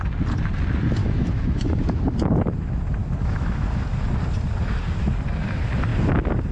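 Wind rushing over a helmet-mounted camera's microphone as a mountain bike runs fast down a loose dirt and gravel trail, with its tyres rolling over the dirt. Scattered sharp clicks come in the first few seconds.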